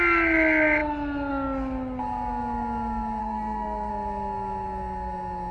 Utena, Lithuania, emergency alarm system test
Sirens in the city. Civil protection/emergency alarm system test. I went closer to sound source (siren) with my son We took a FM radio and recorded all alarms and radio warnings. This was some kind of alarm training for possible nuclear incident in Belorusian power plant.
12 May 2021, 15:00